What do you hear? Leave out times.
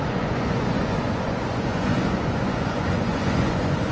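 Pacific Ocean surf breaking and washing against coastal rocks: a continuous rushing wash that swells slightly as waves come in.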